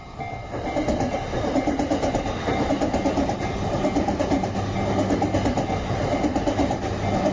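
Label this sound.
train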